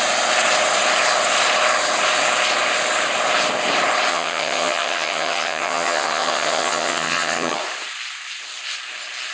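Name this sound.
tractor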